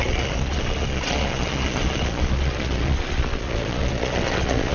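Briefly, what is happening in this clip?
Mountain bike in motion on a trail: steady wind buffeting on the microphone and tyres rumbling over the ground, with a few sharp rattles and knocks from the bike.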